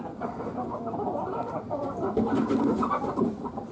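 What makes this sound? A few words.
chicken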